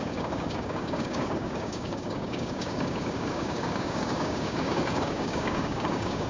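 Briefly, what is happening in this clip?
Steady rain falling, a deep even wash with scattered light drop ticks on top.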